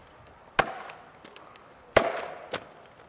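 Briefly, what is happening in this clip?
Axe chopping into a standing pole.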